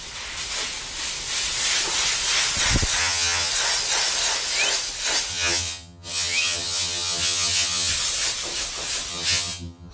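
Steady, loud hiss, broken by a brief dropout about five and a half seconds in.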